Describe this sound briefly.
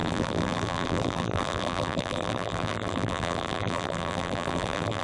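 Freightliner Coronado 122 tractor's diesel engine idling with a steady run.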